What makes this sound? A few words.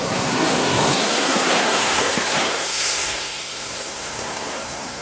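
ocean waves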